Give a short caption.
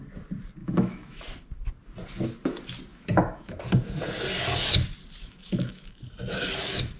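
Small hand plane taking shavings off a violin bass bar blank.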